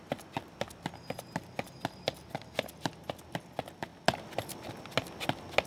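Running footsteps on a pavement: a fast, even rhythm of about four steps a second, with one louder step about four seconds in.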